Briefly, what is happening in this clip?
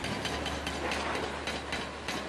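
Hydraulic breaker on a large excavator hammering into concrete rubble.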